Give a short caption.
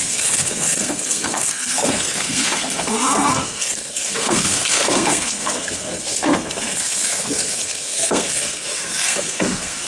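Several goats chewing and tearing long leaves of fresh green fodder grass: a continuous dense crackle of crunching and rustling leaves with many small snaps.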